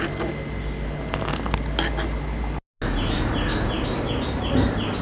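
Spoon tapping and scraping against a kadai of boiling jaggery syrup, a few sharp clicks. After a brief break, the syrup bubbles steadily under a rapid run of high falling chirps, about four a second, from a small bird.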